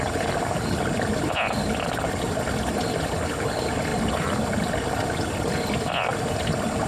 Coffee Maternal grandmother, Puli, Taiwan - Night
First experience.
Zoon H2n MX+XY (2015/8/31 001), CHEN, SHENG-WEN, 陳聖文